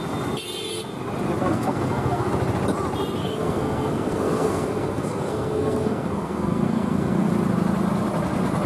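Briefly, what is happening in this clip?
Street traffic: motorcycles and vehicles passing with short horn toots, over people talking in the background.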